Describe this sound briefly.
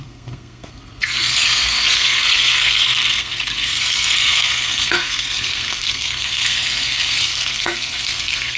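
Shredded potato pancake mixture frying in oil in a nonstick pan.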